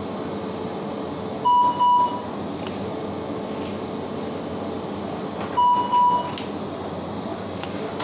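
LigaSure vessel-sealing generator beeping as the handpiece seals tissue: two quick beeps at a time, twice, about four seconds apart, the double beep that signals a completed seal. A sharp click comes just after the second pair.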